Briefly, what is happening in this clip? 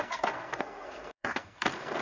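Skateboards rolling on pavement, with sharp clacks of the board popping and landing.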